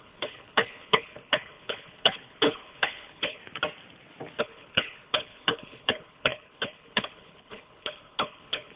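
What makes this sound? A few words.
machete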